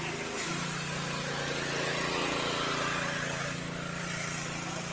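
A steady motor hum under a broad hiss, with a brief dip in the hum about half a second in.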